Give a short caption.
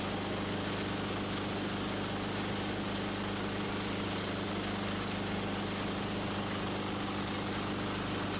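18 HP diesel engine driving a multi-blade plastic and paper grinder, running steadily at an even speed with a constant low hum.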